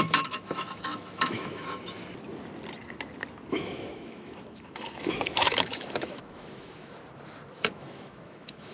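Handling noise as a crappie is taken off the hook and clipped onto a stringer at the side of a kayak: scattered small clicks and clinks with short rustling bursts, the busiest stretch about five seconds in.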